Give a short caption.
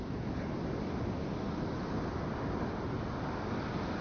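Ocean surf breaking on a sandy beach, a steady rush of waves with wind buffeting the microphone.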